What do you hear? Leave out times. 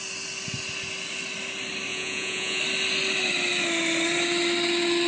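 Electric ducted fan of a radio-controlled BAE Hawk model jet whining steadily as the model taxis in over the grass, growing louder as it comes near.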